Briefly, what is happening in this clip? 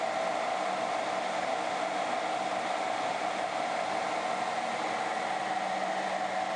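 1959 Voest engine lathe's variable-speed pulley drive running on a newly fitted, cut-down belt, with a steady whine.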